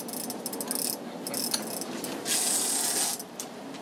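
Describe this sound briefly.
Large big-game trolling reel being cranked against a fish, its gears and ratchet clicking, over the steady running noise of the boat and the sea.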